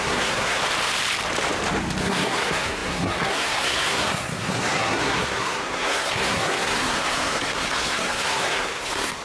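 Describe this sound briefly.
Water splashing and sloshing as African elephants, a newborn calf among them, wade through a shallow waterhole.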